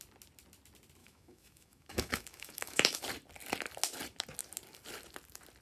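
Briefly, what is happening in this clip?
Hands squeezing and kneading a large glossy slime mixed with small beads, making runs of sticky, wet popping and crackling squelches.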